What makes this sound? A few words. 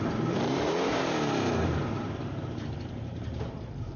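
car engine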